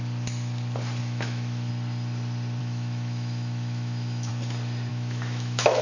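Steady low electrical hum with a few faint ticks. About five and a half seconds in, one sharp metal clank with a short ring as a tool is handled at an open socket set.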